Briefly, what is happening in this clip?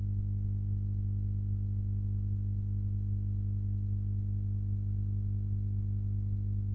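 Steady low electrical hum with a strong, even buzzing tone, unchanging throughout.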